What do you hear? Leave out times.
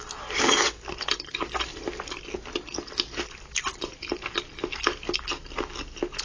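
Close-miked eating: steady wet chewing and squishing of seafood-boil food soaked in butter sauce.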